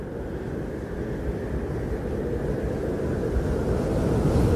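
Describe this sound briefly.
Low rumbling roar of strong wind, building slowly in loudness.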